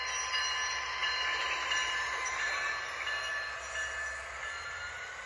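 Sound from the onboard Proto-Sound 3.0 speaker of an HO-scale GE ES44AC diesel locomotive model as it runs on the track. A horn blast cuts off just after the start, then the diesel sound runs as a steady hissing rush with whining tones, one tone rising slowly in pitch over the last couple of seconds.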